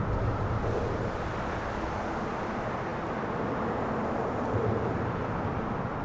Los Duranes, Albuquerque, NM, USA - Gabaldon Underpass
Interstate 40 neighborhood freeway underpass. Recorded on Tascam DR-100MKII; Fade in/out 1 min Audacity, all other sound unedited.